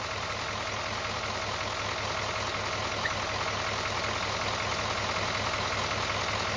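Utility bucket truck's engine idling steadily, with an even hiss over it.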